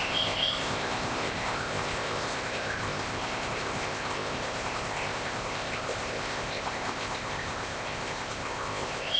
種瓜路桃米里, Puli Township - Streams and birds sound
Streams and birds sound, Faced farmland
Zoom H2n MS+XY